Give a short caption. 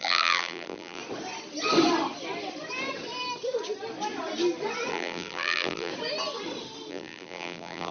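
Children's high voices shouting and calling out over one another, with some adult speech mixed in.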